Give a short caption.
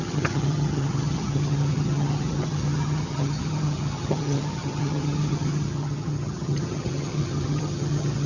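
Motor vehicle engine noise from passing road traffic.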